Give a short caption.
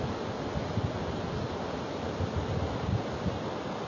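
Floodwater rushing steadily across flooded fields, a constant, even rush of water.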